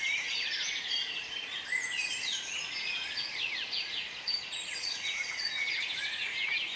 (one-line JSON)
{"title": "Goetheallee, Bad Berka, Deutschland - Dawn Chorus #8", "date": "2020-05-20 05:13:00", "description": "*Recording technique: AB\nThis is one of a compilation of field recordings conducted at Dawn in May 2020 in a German spa and wellness city of Bad Berka for the Citizen Science and Arts project \"Dawn Chorus\". Bad Berka is situated in the south of Weimar region in the state of Thuringia.\nThe Citizen Science and Arts Platform #DawnChorus is a project by BIOTOPIA (Bavaria’s new museum of life sciences and environment) and the Nantesbuch Foundation based in the Bavarian foothills of the Alps.\nRecording and monitoring gear: Zoom F4 Field Recorder, RODE M5 MP, AKG K 240 MkII / Beyerdynamic DT 1990 PRO.", "latitude": "50.90", "longitude": "11.29", "altitude": "274", "timezone": "Europe/Berlin"}